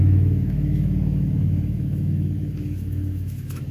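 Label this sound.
engine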